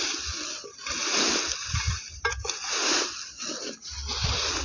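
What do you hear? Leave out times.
Hoe scraping and dragging dry leaf litter and twigs across the ground.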